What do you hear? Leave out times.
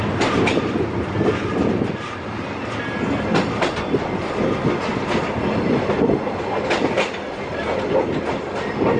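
Tourist train running slowly along old jointed track: a steady rumble of wheels on rail broken by irregular clicks and knocks as the wheels cross rail joints. Thin high wheel squeal comes in during the later part.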